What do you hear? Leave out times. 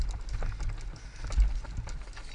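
Haibike Sduro FullFat Six fat-tyre electric mountain bike descending a rough dirt and rock trail, heard close from a camera on the rider: tyres rolling over the ground with constant irregular knocks and rattles from the bike, over heavy low thumping.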